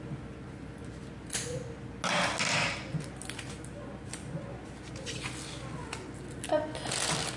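Scissors cutting the tape and plastic wrap around a rolled canvas: a short snip, then two louder cuts about two and a half seconds in. Another rustling burst comes near the end.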